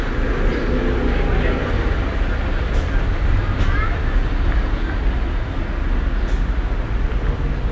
berlin: friedelstraße - the city, the country & me: late afternoon ambience
cars, cyclists, tourists
the city, the country & me: july 7, 2013
Berlin, Germany, 5 July 2013